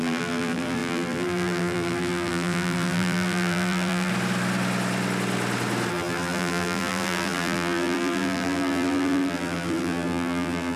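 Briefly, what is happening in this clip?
A 1963 Morris FFK-140 truck's engine running as it drives, its pitch shifting up and down with the road speed.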